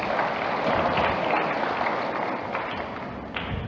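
Audience applauding, a steady patter of many hands clapping that thins out and fades near the end.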